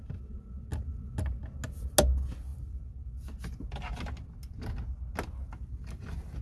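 Plastic clicks and knocks from a car heater's air-direction linkage (heater main link and mode lever) being worked by hand, with a louder knock about two seconds in over a low handling rumble. The lever has just been re-hooked onto its pin and the linkage moves freely.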